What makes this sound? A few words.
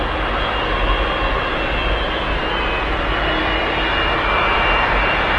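jet engine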